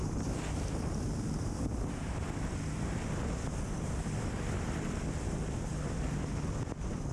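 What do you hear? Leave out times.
Motorcycle riding at steady highway speed, its engine running at a constant pitch under loud, continuous wind buffeting on the camera microphone.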